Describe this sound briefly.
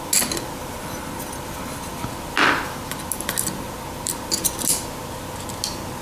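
Scattered light clicks and taps of a metal pry tool against a smartphone's main board and frame as the board is worked loose, at uneven intervals.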